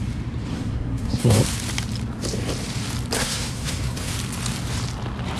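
Irregular scuffing and crackling of dry bark mulch and soil being disturbed underfoot and by hand, with a sharper crunch about three seconds in.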